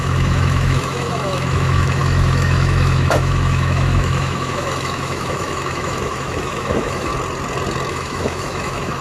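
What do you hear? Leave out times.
Engine of a tracked log splitter running steadily.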